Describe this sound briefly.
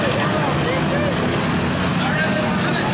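A pack of old street cars racing together on a dirt oval, their engines running hard in a steady continuous drone. Indistinct people's voices from the stands sit over the engine noise.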